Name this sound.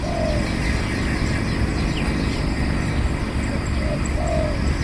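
bird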